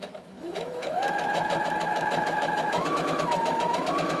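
Domestic electric sewing machine starting up: its motor whine rises as it gets up to speed, then it runs steadily with rapid, even needle strokes, stitching through layered fabric and batting. Its speed shifts slightly up and down a few times near the end.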